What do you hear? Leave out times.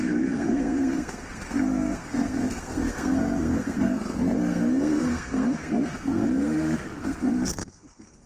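Husqvarna enduro motorcycle engine running hard over rough ground, its pitch rising and falling constantly as the throttle is blipped and rolled off.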